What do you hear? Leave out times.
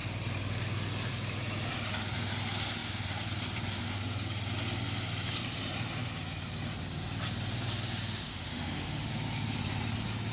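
Honda GX690 V-twin engine of a ride-on power trowel running steadily as the machine is driven across the concrete.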